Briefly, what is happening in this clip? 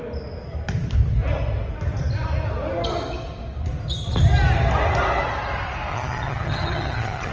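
Volleyball play on a hardwood gym court.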